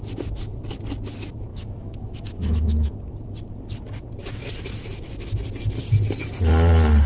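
Short scratchy strokes of a rag and scraper rubbing thinner-softened paint off a Yamaha RX-King engine side cover. About seven seconds in there is a brief pitched vocal sound, louder than the scraping.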